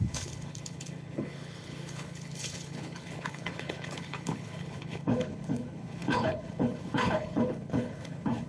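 Gloved hands pressing and working potting soil around a plant in a plastic pot: soft rustling at first, then from about halfway a quick run of sharp, squeaky clicks, two or three a second.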